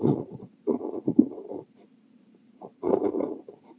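Extra-fine nib of a Kaweco Liliput brass fountain pen scratching across notebook paper while writing Korean characters: clusters of short pen strokes, with a pause of about a second near the middle.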